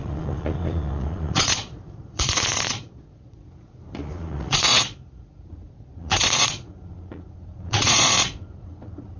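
MIG welder tack-welding thin sheet steel: five short bursts of arc noise about half a second each, one to two seconds apart, and a sixth starting at the very end.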